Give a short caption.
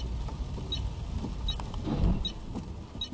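Car driving noise, a steady low rumble of engine and road.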